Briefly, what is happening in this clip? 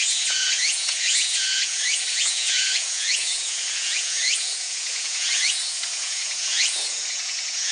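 Insects chirping steadily, a dense chorus of rapidly repeated short high calls.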